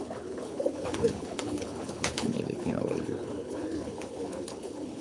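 A flock of domestic highflyer pigeons cooing together, a steady low jumble of overlapping coos, with a few sharp clicks.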